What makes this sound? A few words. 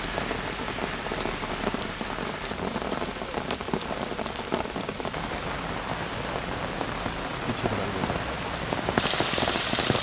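rain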